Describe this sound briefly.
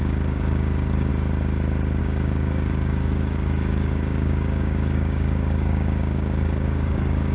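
Ducati Scrambler 1100's air-cooled L-twin running through a Termignoni exhaust, held at a steady cruising speed with no revving or gear changes.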